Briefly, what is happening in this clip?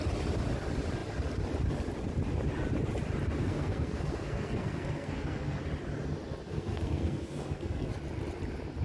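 Wind buffeting the microphone over choppy river water, with the steady drone of a passing high-speed passenger catamaran ferry that fades as it moves away.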